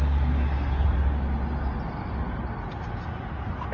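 Wind blowing on the microphone: a low rumble with a steady rush behind it, easing somewhat about two seconds in.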